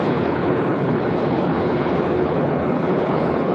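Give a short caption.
A JR 115-series electric train approaching through the tunnel: a loud, steady rumble that grows slowly.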